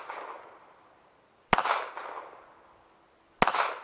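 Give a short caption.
Glock 42 subcompact pistol in .380 ACP firing single shots.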